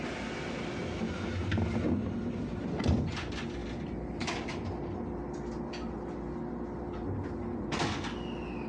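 E127-series electric train's sliding doors closing with a thud, followed by a few clicks and knocks over the train's steady hum. Near the end a falling whine begins as the train starts to pull away.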